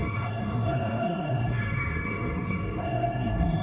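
Railroad level-crossing warning alarm sounding a two-tone hi-lo signal, switching between a higher and a lower tone about every second and a quarter: the crossing is closed for an approaching train. Road traffic rumbles underneath.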